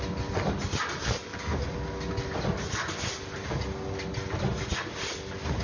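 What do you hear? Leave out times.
Rotary premade-bag packaging machine running as it fills microwave popcorn bags: a steady mechanical hum with frequent short, sharp hisses of compressed air and clicks from its pneumatic actuators, repeating in a regular working cycle.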